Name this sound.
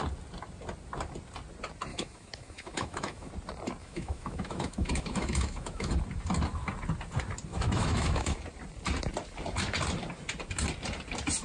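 cat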